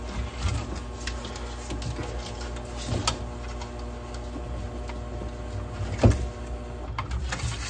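Nylon zip tie being pulled tight through its locking head, a steady ratcheting buzz, with a few sharp knocks about two and a half seconds in and again near the end.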